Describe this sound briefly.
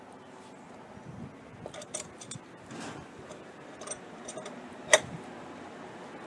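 Wrench and pliers clicking and clinking against a brass ball-valve fitting as it is turned and tightened onto a threaded pipe joint, in scattered sharp metallic clicks with handling knocks between them.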